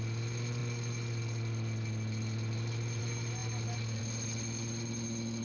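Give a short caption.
Small gasoline engine of a carpet-cleaning machine running at a steady speed.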